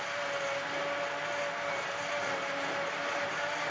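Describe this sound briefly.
John Deere 8600i self-propelled forage harvester working under load, picking up grass and blowing the chopped grass into the trailer beside it, with the John Deere 6095R tractor pulling alongside. A steady, loud machine drone with a humming tone that wavers slightly in pitch.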